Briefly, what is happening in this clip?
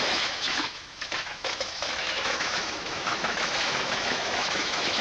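Skateboards rolling on concrete, with scattered clacks and knocks of boards and wheels, under a loud, constant rushing noise from the camcorder's overloaded microphone.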